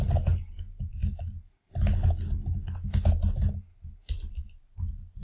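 Typing on a computer keyboard in quick runs of keystrokes, with short pauses about one and a half and three and a half seconds in.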